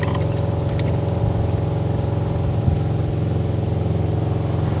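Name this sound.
boat engine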